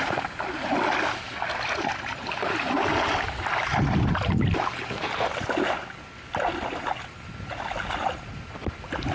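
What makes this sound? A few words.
wading splashes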